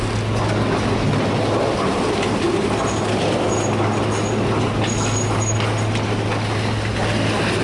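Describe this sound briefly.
Steady low hum of a detachable high-speed quad chairlift's terminal machinery at the loading station, under a constant wash of noise as the chairs run through. Indistinct voices of people in the lift line sound beneath it.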